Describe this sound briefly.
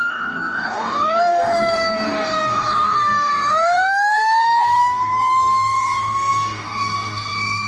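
Fire engine siren on a pumper leaving on an emergency call. A steady noisy rumble comes first.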